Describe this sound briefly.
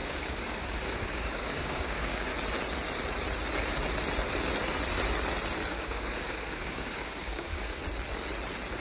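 Heavy rain falling on concrete, with runoff water rushing across the pavement and pouring from a drain outlet.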